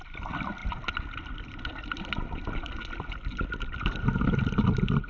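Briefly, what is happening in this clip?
Water sloshing and gurgling around a camera held underwater while snorkelling.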